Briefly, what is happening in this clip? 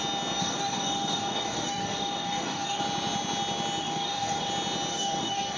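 Boeing CH-47 Chinook heavy-lift helicopter hovering, heard from inside the cabin at the cargo-hook hatch: loud, even rotor and turbine noise with a steady high whine on top.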